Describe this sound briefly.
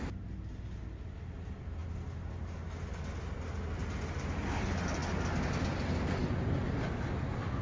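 Heavy diesel trucks passing in street traffic, their engines running with road noise.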